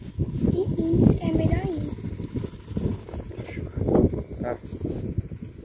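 People's voices talking, mixed with scattered short knocks and rustles.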